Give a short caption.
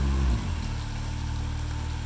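Can-Am Maverick X3's turbocharged three-cylinder engine running at a low idle while it rock-crawls.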